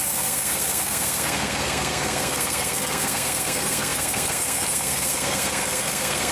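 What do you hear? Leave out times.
Large sawmill band saw cutting through a teak slab.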